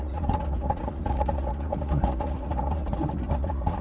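Small clicks and rustles of hands handling the copper wire leads of a toroid and small ring terminals, over a steady low hum with a faint wavering whine.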